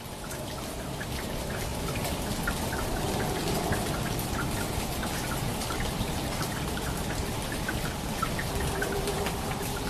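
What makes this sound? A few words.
falling water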